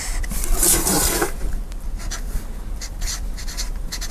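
Felt-tip marker pen drawing a line and then writing a word, in a run of short strokes.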